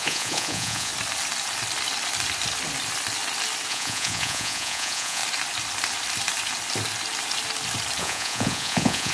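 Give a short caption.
Diced tomatoes and chopped garlic frying in hot oil in a non-stick frying pan: a steady sizzle.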